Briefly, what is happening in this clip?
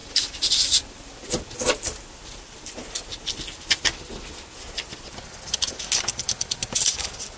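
Plastic bone folder scraping and rubbing over clear tape and paper in short, irregular strokes, with paper rustling.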